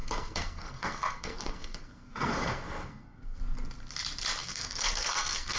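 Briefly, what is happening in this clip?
Packs of 2020-21 Upper Deck Metal Universe hockey cards being torn open, their wrappers crinkling, with the cards shuffled and tapped in between.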